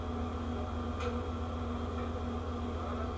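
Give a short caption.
Steady low hum of a ship's machinery, with several fixed tones held over it and a faint click late on.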